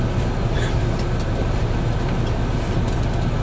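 Steady low rumble of an idling vehicle heard from inside a truck cab, with a couple of faint handling ticks about a second in.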